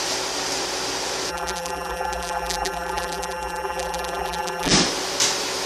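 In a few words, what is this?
potato gun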